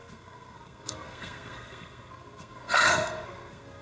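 A woman's single breathy sigh about three seconds in, short and fading away, against faint room tone.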